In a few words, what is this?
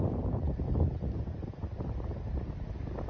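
wind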